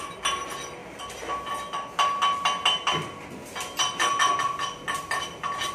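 Steel pipe coupon struck again and again with a hand tool, a run of sharp metallic taps that each ring briefly at the pipe's own tone. The taps come faster, about three or four a second, from about one and a half seconds in.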